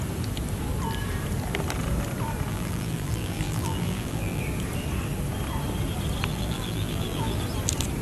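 Outdoor ambience with a steady low rumble, over which a short chirping call repeats about once a second.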